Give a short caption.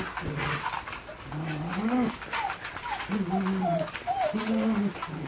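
Great Pyrenees puppy whining.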